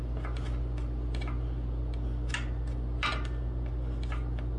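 Hand screwdriver turning a screw into a metal desk frame: faint, irregular clicks and ticks, with two sharper clicks near the middle, over a steady low hum.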